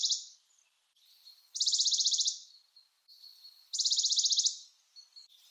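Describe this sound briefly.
Western Bonelli's warbler singing.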